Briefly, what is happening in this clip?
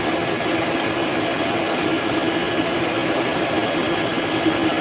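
3D printer running mid-print: a steady whir of its cooling fans with the hum of the stepper motors, and a few faint ticks.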